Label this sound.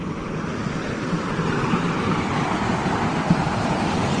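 stream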